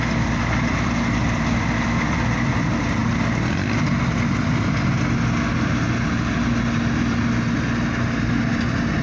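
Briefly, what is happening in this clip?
Vehicle engine running steadily while driving slowly over rough field ground.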